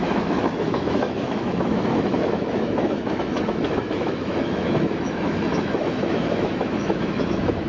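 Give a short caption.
A train rolling past close by, its steel wheels clattering on the rails in a continuous loud rumble that lasts throughout.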